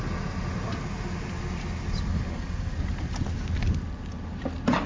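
Steady low rumble of an idling vehicle engine, with small clicks and a sharp knock about five seconds in as things inside a metal trunk are handled.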